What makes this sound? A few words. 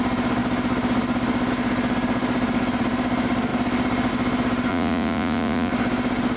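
air compressor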